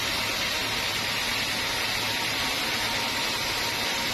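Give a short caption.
Band sawmill running, its blade sawing through hard teak wood: a steady hissing machine noise with a low motor hum underneath.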